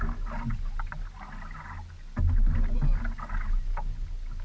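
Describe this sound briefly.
Water sloshing and slapping against the hull of a small wooden outrigger boat, over a steady low rumble.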